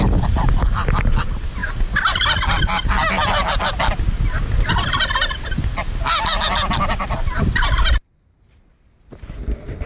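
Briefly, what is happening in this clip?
A flock of domestic geese honking again and again, many calls overlapping, as they crowd around to be fed.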